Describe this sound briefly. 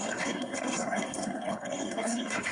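Hand-cranked zaguri reeling tool turning steadily, its cast-iron handwheel spinning a wooden reel as yarn winds on. A faint, even mechanical running sound with light, irregular clicks.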